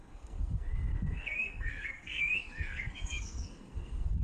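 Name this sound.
songbird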